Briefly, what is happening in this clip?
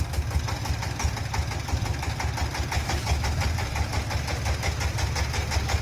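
Single-cylinder diesel engine of a three-wheeled dump tractor idling with an even, rapid pulsing beat.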